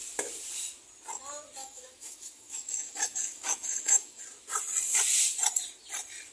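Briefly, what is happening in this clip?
Large tailor's shears cutting through woven fabric: a faint, uneven series of snips and blade clicks with soft swishes of cloth.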